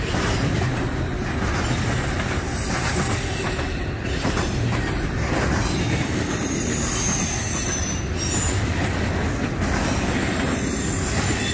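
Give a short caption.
Double-stack intermodal freight cars rolling past close by: a steady heavy rumble of steel wheels on rail, with short high-pitched wheel squeals coming and going.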